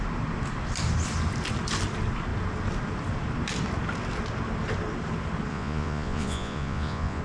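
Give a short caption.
Water lapping and sloshing against the hull of a fishing boat.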